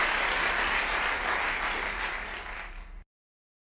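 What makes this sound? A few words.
applause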